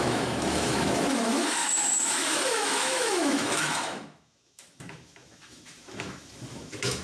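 Power drill running as it bores through the side of an aluminum jon boat, its motor pitch sliding down as the trigger is eased. The drill stops suddenly about three and a half seconds in, leaving only a few faint clicks.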